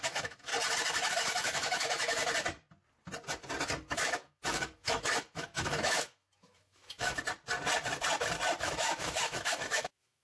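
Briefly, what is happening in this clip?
Hand-held saw blade cutting through the thin sheet steel of a clothes dryer door.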